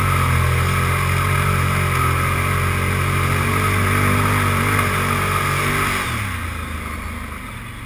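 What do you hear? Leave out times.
Can-Am ATV engine running steadily under load while the quad ploughs through mud and water.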